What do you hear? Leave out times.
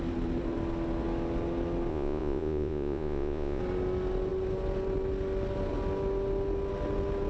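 BMW S1000RR M Carbon's inline-four engine pulling steadily at highway speed, heard from the rider's seat over steady wind rush.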